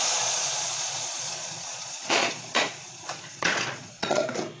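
Hot oil with spluttering mustard seeds and curry leaves poured into a pot of coconut curry, hissing loudly and dying away over about two seconds. Then a handful of sharp knocks of cookware.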